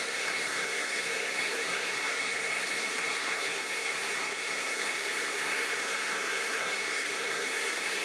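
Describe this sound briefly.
Upright vacuum cleaner running steadily on carpet, a constant motor whine.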